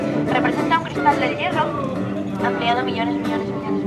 On the Mont des Arts, a big pedestrian square, tourist guide in spanish.
25 August 2018, 11:30